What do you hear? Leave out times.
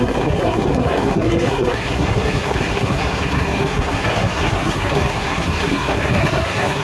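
Small Yamaha outboard motor running steadily at trolling speed, mixed with water washing against the aluminium hull and wind on the microphone.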